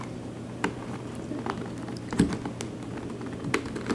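Plastic pieces of a six-layer Royal Pyraminx puzzle clicking as its layers are twisted by hand: four scattered clicks, the loudest near the end.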